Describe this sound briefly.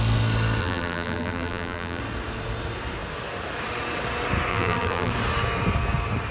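Electric train noise: a steady low hum from the train's equipment and motors over a rumbling background.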